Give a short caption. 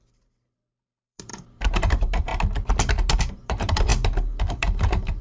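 Rapid typing on a computer keyboard.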